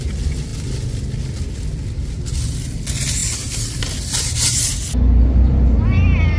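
A cat gives one wavering meow, about a second long, near the end. Before it comes a loud rush of noise lasting about two seconds, which cuts off suddenly.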